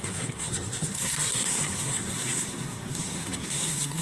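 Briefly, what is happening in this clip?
Dry sandy clay chunks crumbling and breaking in the hands, a grainy crackling with a few sharp snaps as pieces give way, over a steady low hum.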